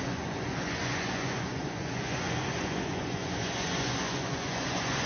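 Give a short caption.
Caramel popcorn production machinery running steadily: a low motor hum under a constant rushing noise.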